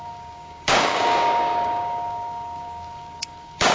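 Two 9mm Glock 19 pistol shots about three seconds apart, each hitting a steel target. Each hit sets the steel ringing on a steady two-note tone that slowly fades.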